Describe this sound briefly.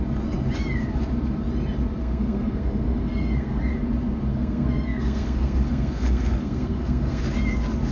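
A kitten mewing repeatedly.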